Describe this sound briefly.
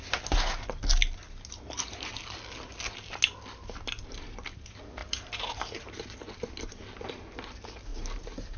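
Close-miked eating of chhole bhature, fried puffed bread with chickpea curry: repeated biting and chewing mouth sounds.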